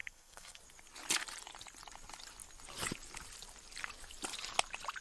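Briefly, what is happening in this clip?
Hands sloshing and scooping through shallow muddy water and wet mud, with irregular splashes and knocks.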